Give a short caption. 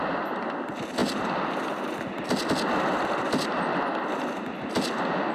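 Gunfire that starts suddenly.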